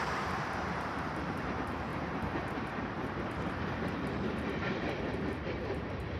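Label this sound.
train horn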